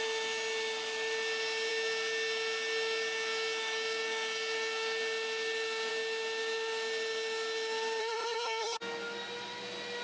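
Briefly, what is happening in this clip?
1 hp Bosch trim router serving as a hobby CNC router's spindle, running at speed with a steady high whine.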